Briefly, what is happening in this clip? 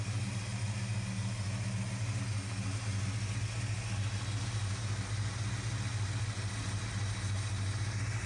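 Buick 455 V8 with big-port heads, an Edelbrock Performer intake and a large Crower cam, idling steadily through its exhaust.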